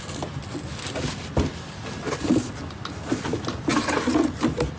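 Cardboard shipping box being handled and opened: scattered faint rustles and scrapes, with one sharp knock about one and a half seconds in.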